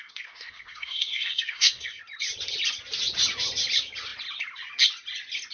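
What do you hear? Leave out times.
Pet budgerigars chattering and squawking in a near-continuous stream of warbles and chirps.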